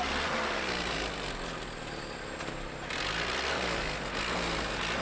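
GAZ-69A jeep's four-cylinder petrol engine running as the jeep drives, its pitch rising and falling with the revs. It grows louder about two and a half seconds in.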